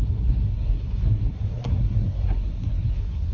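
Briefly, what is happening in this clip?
Steady low rumble of a car heard from inside the cabin as it drives slowly along a wet road.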